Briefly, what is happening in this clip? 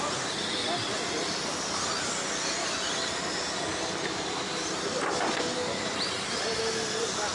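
Radio-controlled dirt oval late model cars racing, their motors whining and rising and falling in pitch as they go round the oval.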